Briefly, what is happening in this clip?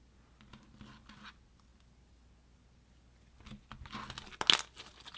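Clear slime packed with small seed beads being folded and squeezed by hand.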